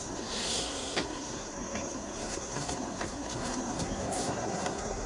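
Vehicle interior noise while driving on a sandy dirt track: a steady rumble of tyres and engine with scattered small knocks and rattles, heard from inside the cabin.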